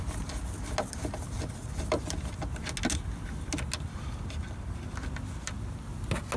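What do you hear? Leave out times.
A car's plastic headlight unit being worked on with a screwdriver and pulled at by hand: irregular clicks, knocks and plastic rattles, with a handful of sharper knocks.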